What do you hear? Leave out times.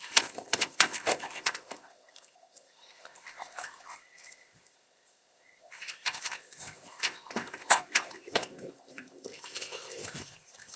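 Lake water splashing and dripping in three spells of sloshing as a person wades in shallow water beside an aluminum boat.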